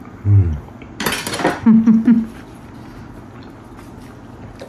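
Laughter-like voice sounds: a low grunt, then a loud breathy outburst and three short pitched 'ha' pulses. Metal cutlery clinks lightly as it is set down.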